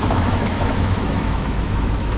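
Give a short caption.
Steady outdoor background noise: an even hiss with a strong low rumble underneath.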